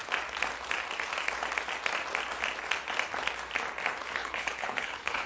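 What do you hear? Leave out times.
Audience applauding: dense clapping that starts right after the final piano chord.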